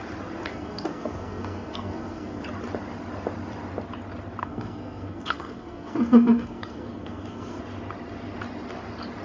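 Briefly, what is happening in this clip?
A person eating close to the microphone: chewing, soft squishes and small mouth clicks over apple pie with ice cream, against a low steady hum.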